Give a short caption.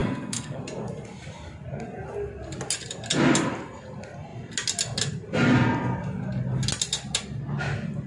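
Ratchet wrench clicking in short quick runs as the motorcycle's exhaust header flange nuts are tightened.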